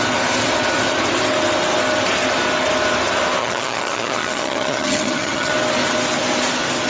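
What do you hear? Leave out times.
Steel roll-forming line with a flying shear running.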